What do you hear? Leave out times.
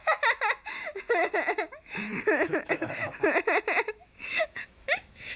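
People laughing and giggling in quick, choppy bursts, picked up by a handheld phone.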